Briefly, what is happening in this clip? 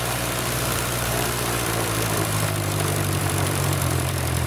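Cessna 172M's four-cylinder Lycoming O-320 aircraft engine running uncowled with the propeller turning, in its first run after ten years unused. It runs steadily.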